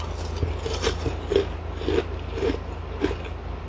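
A person chewing a mouthful of cereal soaked in water, with faint short sounds of the chewing about every half second.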